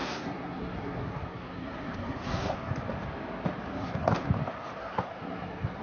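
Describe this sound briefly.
Cardboard tripod box handled by hand: scattered scrapes, rustles and light knocks as it is picked up and turned over, over steady background noise.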